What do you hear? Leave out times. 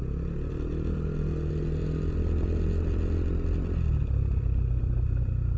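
Yamaha Aerox 155 scooter's single-cylinder four-stroke engine running loud under the rider, its exhaust note climbing and dropping in pitch several times as the throttle is opened and eased.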